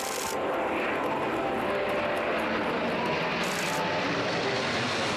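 Steady, loud jet roar of four Kawasaki T-4 jet trainers flying overhead in formation.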